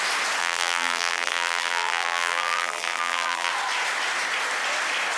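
Audience applauding loudly, a dense, even clapping, with a faint cheer rising over it midway.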